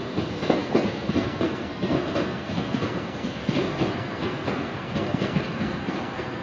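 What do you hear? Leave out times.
JR Central commuter train's wheels clattering over the rail joints in a steady clickety-clack as it runs away, slowly fading.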